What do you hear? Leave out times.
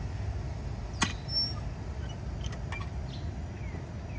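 Roadside traffic noise.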